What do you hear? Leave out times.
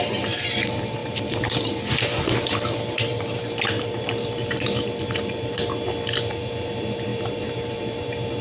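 A black plastic spoon clicking and scraping against a plate of rice.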